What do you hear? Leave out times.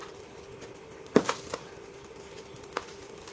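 Dry, gritty dirt clods crumbling in bare hands: soft scattered crackling and grit trickling.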